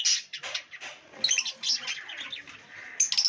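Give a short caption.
Budgerigars giving short, sharp chirps several times.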